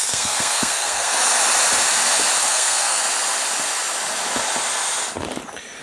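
Air hissing steadily out of the small water-wings-style push valve of an inflatable kayak seat as the seat is pressed flat, dying away about five seconds in.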